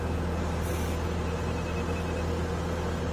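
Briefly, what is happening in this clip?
Bobcat A300 skid-steer loader's diesel engine running steadily at an even speed, heard close from the cab, while the auger drive holds a screw pile in place.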